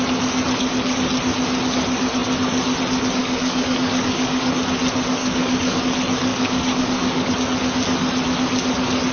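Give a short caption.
Steady rain sound, an even hiss of falling water, with a continuous low tone held under it.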